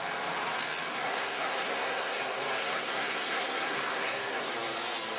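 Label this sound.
kart engines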